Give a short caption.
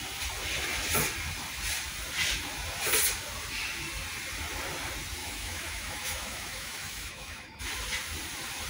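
Swissmex backpack pressure sprayer hissing steadily as disinfectant mist comes from its wand nozzle.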